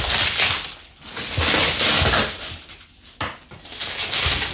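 Clear plastic wrap crinkling and tearing as it is pulled off a cardboard box, in several rustling bursts, with a sharp click about three and a half seconds in.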